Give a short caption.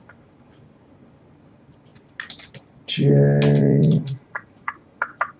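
Typing on a computer keyboard.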